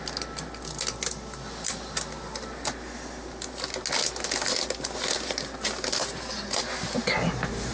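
Gift-wrapping paper crinkling in quiet, irregular crackles as hands fold and tape it around a box, the crackles growing busier about halfway through.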